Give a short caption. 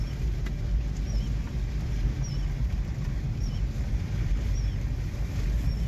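Steady low engine and road rumble heard from inside a car driving on a muddy dirt road.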